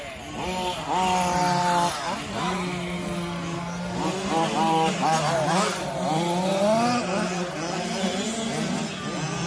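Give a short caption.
Several remote-control 4WD race trucks' motors running, their pitch rising and falling constantly and overlapping as the trucks accelerate and brake around the dirt track, with scattered clicks and knocks.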